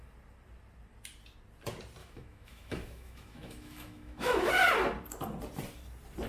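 A fabric tote bag being handled and packed: cloth rustling with a few light knocks, and a louder rustle of the bag about four and a half seconds in.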